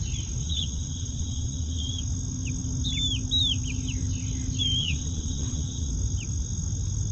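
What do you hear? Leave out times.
Young chickens peeping: many short falling chirps, on and off, over a steady high drone of insects.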